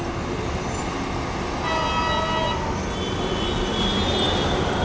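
Steady road traffic on a busy multi-lane highway, with a vehicle horn sounding about one and a half seconds in for roughly a second and a higher-pitched horn sounding near the end.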